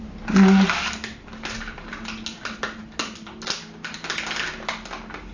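A brief hum of the voice, then the irregular crinkling and clicking of a plastic bag of Airheads Bites candy being handled and rummaged through.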